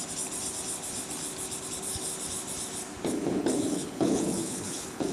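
Writing on a board: scratchy pen or marker strokes, with a few louder strokes a little over three seconds in.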